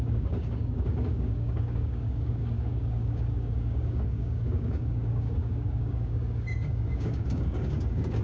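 Toy train running along its narrow-gauge track, heard from an open carriage: a steady, loud low drone with rolling noise, and a few sharp clicks near the end.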